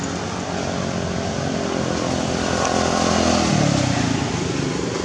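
An engine running as it passes by, loudest about three seconds in, its pitch falling as it goes away.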